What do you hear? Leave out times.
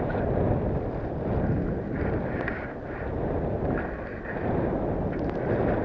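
Wind buffeting the microphone of a head-mounted action camera during a downhill ride through powder snow, mixed with the hiss of snow under the rider.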